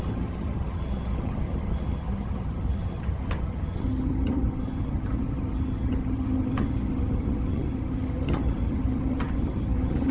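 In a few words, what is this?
garbage truck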